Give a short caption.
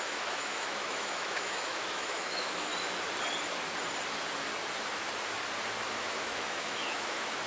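Dense, steady hiss of forest ambience.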